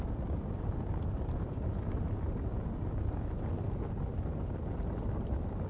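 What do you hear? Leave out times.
A steady low wind, as for a snowstorm, with faint scattered crackles of burning wood logs.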